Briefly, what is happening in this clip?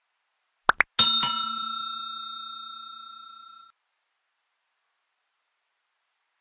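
Two pairs of quick rising pops.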